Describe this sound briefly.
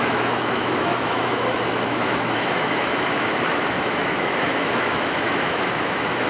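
Steady background noise of a truck assembly plant floor: an even rush.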